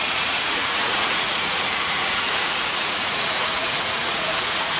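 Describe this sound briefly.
Steady, loud hiss of industrial plant noise with no breaks, with a faint whine underneath that wavers up and down in pitch.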